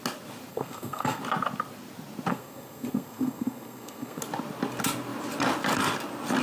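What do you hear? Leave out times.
Toy trucks and cars being stepped on and kicked by high-heeled pumps: plastic crunching, clattering and scraping in irregular bursts.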